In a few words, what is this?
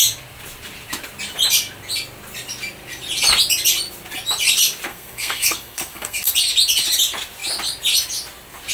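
bird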